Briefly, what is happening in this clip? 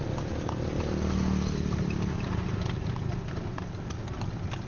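A horse's hooves clip-clopping on asphalt as it pulls an andong, a Javanese horse-drawn carriage.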